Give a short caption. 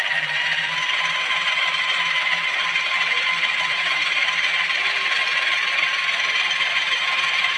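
Heavy electric drill driving a hone inside a cylinder liner of a Massey Ferguson 385 engine block, polishing the liner.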